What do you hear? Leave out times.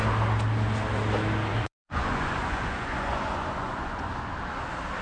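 Steady street noise with passing traffic.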